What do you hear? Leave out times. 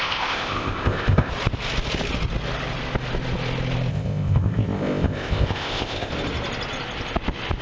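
Vintage farm tractor engines running as a line of tractors goes past one after another, each engine growing louder as it comes close, over a steady rushing noise.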